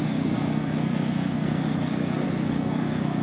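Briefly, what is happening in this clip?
Twin radial engines of a Douglas A-26 Invader at high power on its takeoff run and low pass, a steady deep propeller drone.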